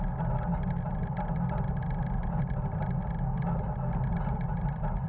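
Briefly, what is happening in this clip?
Onboard sound of a 1950 Dodge pickup race truck's engine running steadily at track speed, mixed with wind and road noise.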